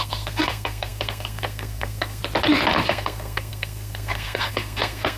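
Running footsteps of several people: a quick, irregular patter of sharp taps.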